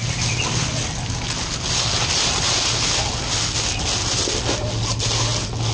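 Rustling and crinkling as crumpled stuffing is pulled out of a leather sling bag and the bag is handled, with a faint steady low hum underneath that stops near the end.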